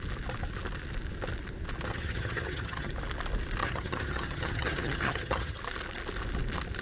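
Heavy storm rain pelting the rider and camera of a moving scooter: a dense patter of drops with many sharp ticks, over a heavy rumble of wind on the microphone.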